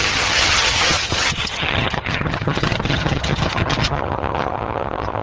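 Rushing waterfall water as a loud, steady hiss, broken from about one and a half to four seconds in by a rapid run of crackling knocks and splashes; after that the sound turns duller, with the high hiss gone.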